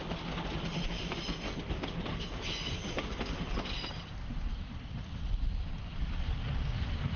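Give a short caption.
South African Class 19D 4-8-2 steam locomotive hauling a passenger train, working hard, with its exhaust and the clatter of wheels over the rail joints. The sound changes abruptly a few times between takes.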